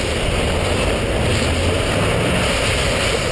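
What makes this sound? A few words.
pickup truck engine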